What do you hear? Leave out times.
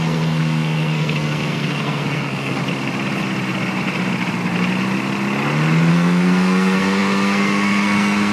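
Thruster TST microlight's Rotax 503 two-stroke twin engine and propeller running at low revs as the aircraft taxis.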